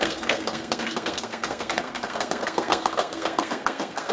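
Audience applauding: many hands clapping in a dense, uneven patter.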